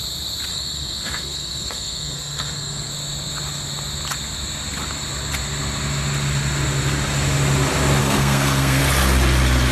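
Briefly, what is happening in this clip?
Scattered crackles of twigs and stones underfoot over a steady high insect buzz.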